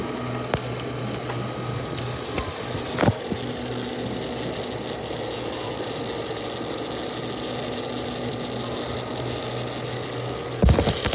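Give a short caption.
Steady low electrical hum.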